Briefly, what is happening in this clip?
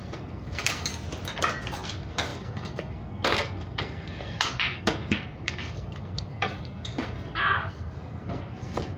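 Scattered knocks and clatter of things being handled, over a low steady hum.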